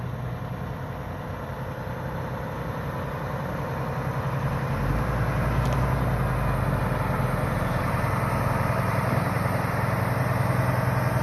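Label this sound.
truck engine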